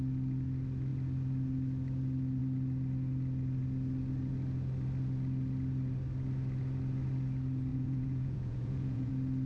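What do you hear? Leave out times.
Light aircraft's engine and propeller droning steadily in flight, heard from inside the cockpit: a loud, even hum with a deep fixed pitch that does not change.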